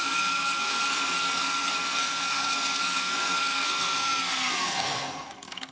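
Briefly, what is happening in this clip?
Food processor motor running steadily with a high whine as it blitzes a dry filling of Manchego cheese and Serrano ham.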